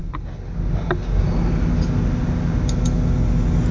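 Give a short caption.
Metal socket and wrench clicking, scraping and rattling against the engine-bay parts as a socket is worked onto a hard-to-reach AC compressor mounting bolt. The socket will not seat because it is a 12 mm socket on a 13 mm bolt. Irregular light clinks and knocks come over a steady low hum.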